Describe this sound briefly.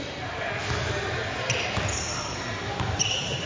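Basketball game play in a gym: a basketball bouncing on the hardwood court as it is dribbled, amid indistinct players' voices, echoing in the large hall.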